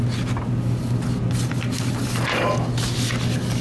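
Room tone with a steady low hum, a few faint clicks and one short rustle about two and a half seconds in.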